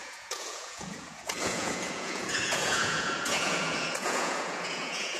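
Badminton rally: rackets striking a shuttlecock again and again in quick succession, about once every second or less.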